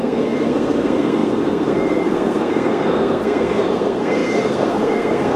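Reversing beeper of a radio-controlled model truck's sound module, one short high beep about every 0.8 seconds over a steady low rumble. It signals that the truck is backing up.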